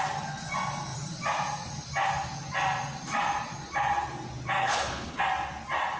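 A dog barking over and over, about three barks every two seconds, faint.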